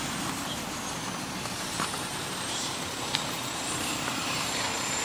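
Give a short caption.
Garbage truck collecting yard waste, its diesel engine running steadily, with a few brief hisses and knocks from the truck at work.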